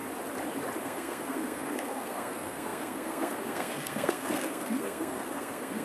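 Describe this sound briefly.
River water running steadily.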